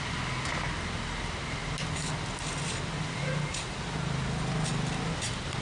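Knife cutting through a raw green mango held in the hand: a handful of short, crisp cuts at irregular intervals, the sharpest about two seconds in.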